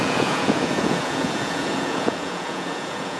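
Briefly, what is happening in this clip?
São Paulo Metro Line 1 train pulling into the station and braking to a stop: the running noise fades as it slows, with faint wheel and brake squeal and a few clicks of wheels over rail joints.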